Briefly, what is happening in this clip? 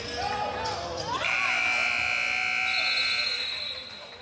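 Basketball game in a gym: a ball bouncing on the hardwood under shouting player and crowd voices.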